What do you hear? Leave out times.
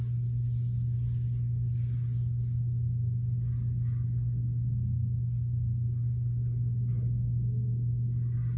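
A steady low hum at an even level throughout, with faint scattered short sounds over it.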